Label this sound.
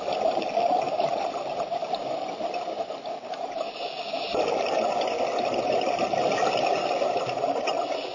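scuba bubbles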